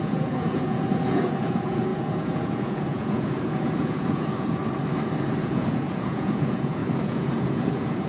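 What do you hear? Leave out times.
Class 323 electric multiple unit running at speed, heard from inside the carriage: a steady rumble of wheels on rail.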